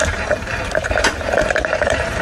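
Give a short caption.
Bicycle rattling and clicking as it rides over a bumpy dirt track: a quick, irregular clatter, with wind rumbling on the microphone.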